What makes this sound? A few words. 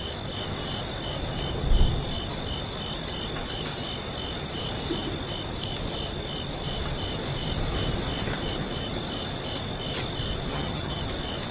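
cricket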